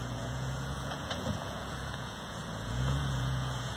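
Jeep Wrangler JK Rubicon's V6 engine running at low revs as it crawls over a rock ledge, with the throttle opening briefly about two and a half seconds in.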